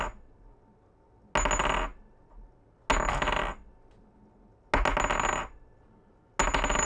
Sound effects > Objects / House appliances
A shotglass being dropped. No break.